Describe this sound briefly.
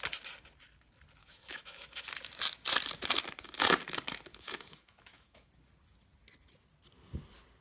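A 2018 Panini Diamond Kings baseball card pack being torn open by hand.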